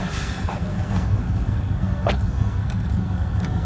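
Steady low outdoor rumble, with a couple of brief faint clicks.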